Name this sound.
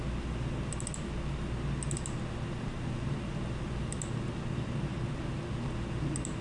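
computer mouse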